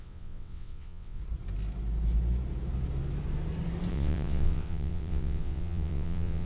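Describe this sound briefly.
Car engine and road rumble heard from inside the cabin as the car climbs a steep, narrow road, the engine working under load.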